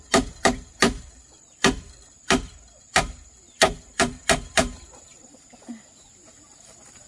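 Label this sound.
hammering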